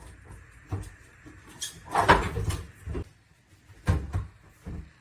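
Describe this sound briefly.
Irregular knocks, clunks and clatters of hands, tools and parts against a kitchen sink and its wooden base cabinet during sink installation work.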